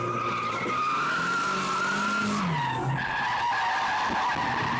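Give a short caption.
Drift car heard from inside its cabin.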